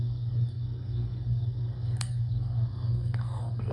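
Small plastic Kinder Joy toy pieces handled and pressed together in the fingers, with one sharp click about two seconds in, over a steady low hum.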